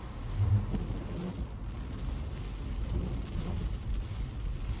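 Heavy rain falling on a car's roof and windshield, heard from inside the cabin, with a steady low rumble underneath.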